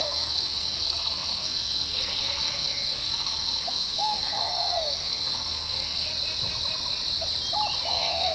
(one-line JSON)
{"title": "種瓜路4-2號, 桃米里 Puli Township - Early morning", "date": "2015-06-10 05:36:00", "description": "Frogs chirping, Early morning, Bird calls, Cicadas sound, Insect sounds\nZoom H2n MS+XY", "latitude": "23.94", "longitude": "120.92", "altitude": "503", "timezone": "Asia/Taipei"}